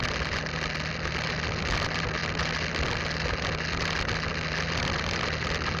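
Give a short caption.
Motorcycle engine running steadily as the bike rides along at an even speed, a constant low hum under a steady rush of wind and road noise.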